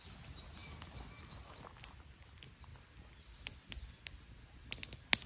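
Split firewood burning in an open fire pit, crackling with scattered sharp pops, the loudest about five seconds in. Birds chirp faintly behind it.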